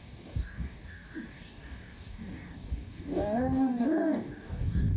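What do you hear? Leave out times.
A dog whining and yelping in drawn-out pitched calls.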